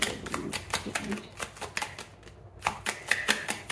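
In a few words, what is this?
playing cards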